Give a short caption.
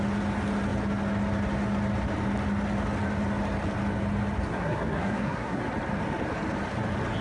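Motorboat engine heard from on board, running at a steady cruise: a constant drone under rushing water and wind noise.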